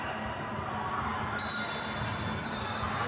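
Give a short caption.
Indoor volleyball match in a large gym hall: steady noise of players and spectators on the court.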